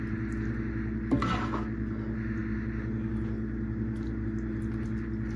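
A steady low electrical hum, with one brief utensil sound about a second in.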